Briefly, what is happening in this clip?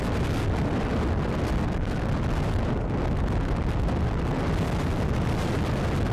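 Strong wind buffeting a phone's microphone: a loud, steady rumble with no letup.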